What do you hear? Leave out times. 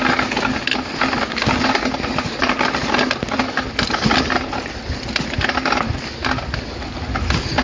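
Mountain bike rolling over a hard dirt track strewn with stones, its tyres crunching, with frequent irregular clicks and rattles from the bike.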